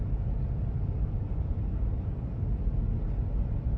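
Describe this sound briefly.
Steady low rumble of a large oil products tanker under way, passing close by.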